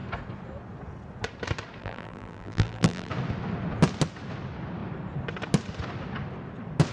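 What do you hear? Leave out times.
Aerial fireworks display.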